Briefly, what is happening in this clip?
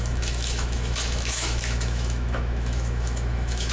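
Foil trading-card pack wrappers being torn open and crinkled, with cards handled.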